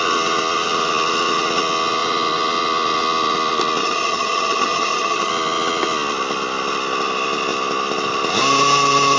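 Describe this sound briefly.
Nitro engine and rotor of a T-Rex 700N radio-controlled helicopter in flight, growing steadily louder as it comes closer.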